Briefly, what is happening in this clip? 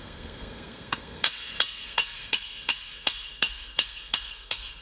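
A metal lantern pole being driven into the ground with hammer blows.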